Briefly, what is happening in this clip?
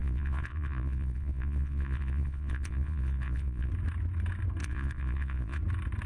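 Steady low rumble of wind and road vibration picked up by a seat-post-mounted GoPro Hero 2 on a moving road bicycle, with scattered small rattling clicks.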